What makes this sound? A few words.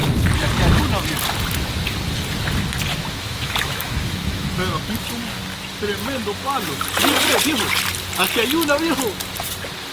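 cast net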